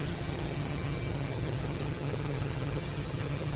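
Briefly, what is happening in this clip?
Early-'90s Corvette V8 in a '53 Chevy rat rod idling steadily with a smooth, even idle and no lumpy-cam sound.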